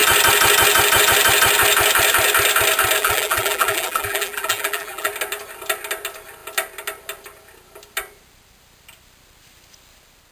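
Lister LT1 single-cylinder diesel stationary engine running down after its fuel is cut off with the stop lever. The steady beat of its firing strokes slows and fades over several seconds, ending in a few scattered last knocks, and the engine comes to rest about eight seconds in.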